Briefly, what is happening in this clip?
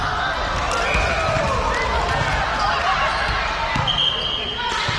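Indoor volleyball rally in a large echoing hall: players' voices calling out, several short high squeaks of sneakers on the hardwood court, and the sharp knocks of the ball being hit.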